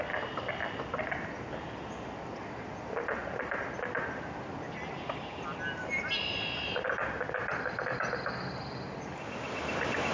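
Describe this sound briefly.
Frogs calling in a wetland: three bursts of rapid clicking calls.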